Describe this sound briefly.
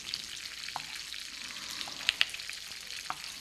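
Shrimp, spigarello greens and cherry tomatoes sizzling in olive oil in a skillet, a steady hiss.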